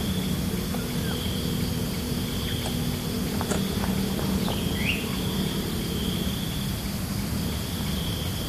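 Insects trilling in the background: a faint high buzz that swells and fades every second or two, over a low steady hum. There is one short rising chirp midway and a few light clicks near the end.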